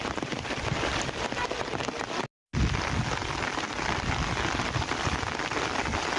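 Steady heavy rain falling, a dense even hiss of drops. It cuts out for a moment about two seconds in, then resumes with more low rumble beneath it.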